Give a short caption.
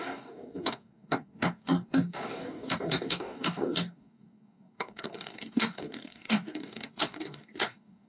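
Small magnetic balls clicking as they snap together, many sharp clicks at uneven intervals.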